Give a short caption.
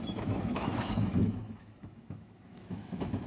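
Mercedes Econic refuse lorry with an Olympus body running at the kerb while its rear bin lift tips blue recycling wheelie bins into the hopper: a steady mechanical rumble with rattling and clattering of the bins and recyclables.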